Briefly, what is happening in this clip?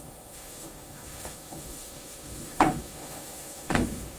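Chopped peppers, onion, parsley and tomato sizzling softly in a frying pan as a silicone spatula stirs them, with several sharp knocks of the spatula against the pan.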